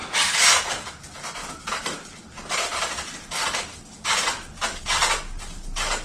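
A small brush scrubbing grease around the top of a bicycle frame's seat tube: a string of about eight short, scratchy rubbing strokes, uneven in spacing.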